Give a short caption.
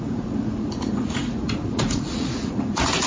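Scattered light clicks of a computer keyboard and mouse as text is copied and pasted.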